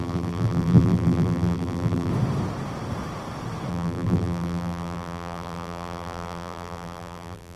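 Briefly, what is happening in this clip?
Thunderstorm.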